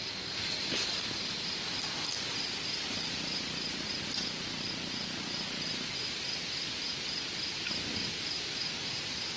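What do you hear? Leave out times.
Crickets chirping steadily in a high, evenly pulsed trill, with occasional sharp clicks and knocks from work on the PVC greenhouse frame.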